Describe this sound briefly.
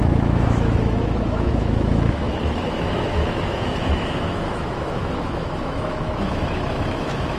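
Volvo cars driving slowly past at walking pace, their engines running low with tyre noise on block paving.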